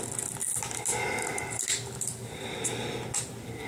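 A small plastic water bottle crackling in the hand as its screw cap is twisted open, with a series of sharp clicks as the cap's seal breaks.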